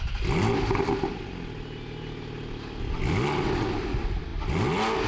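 Porsche 718 Cayman GT4's flat-six engine through its stock (OEM) exhaust, revved in several blips that rise and fall, settling back to a steady run between them.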